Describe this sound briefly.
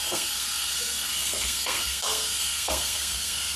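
Metal spatula scraping and knocking against a wok in irregular strokes, stir-frying in hot oil, with a steady sizzle underneath.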